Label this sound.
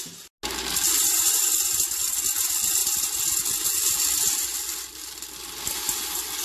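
pouring water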